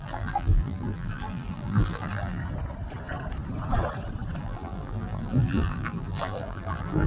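Small waves lapping and trickling in shallow seawater, with irregular low rumbles, the loudest near the end.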